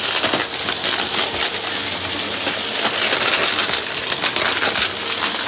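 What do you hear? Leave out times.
Bagless upright vacuum cleaner running on carpet with its brushroll spinning, sucking up crunchy debris: a steady motor hum with a constant rattle of small bits clicking through the brushroll and up the hose.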